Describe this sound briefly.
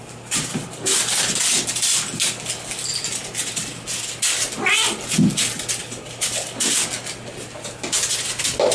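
Six-week-old Bengal kittens mewing now and then as they play, over frequent sharp clicks and taps of toys and paws on a stone floor. A steady low hum runs underneath.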